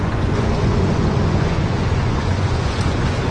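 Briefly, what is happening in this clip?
Wind buffeting the microphone over rushing water, with a steady low engine hum underneath; the noise swells and eases in gusts.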